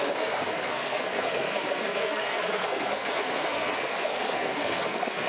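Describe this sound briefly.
A shallow creek rippling over rocks in steady riffles.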